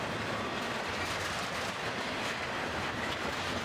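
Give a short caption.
Double-stack intermodal well cars rolling past: a steady noise of steel wheels on rail.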